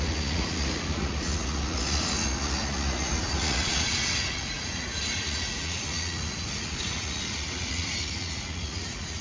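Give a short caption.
Freight train of tank cars rolling past on the rails.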